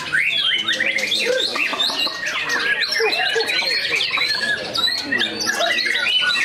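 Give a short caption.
White-rumped shama (murai batu) singing without a break in a fast, varied stream of whistled and chattering phrases.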